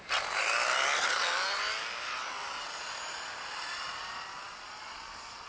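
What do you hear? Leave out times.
Brushless electric motor of an HPI Vorza 1/8 RC buggy (2200kv, 6S) accelerating hard away down the road.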